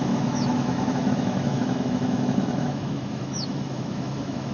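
Car engine idling steadily, heard from inside the cabin as a low, even hum. Twice there is a short, high, falling chirp.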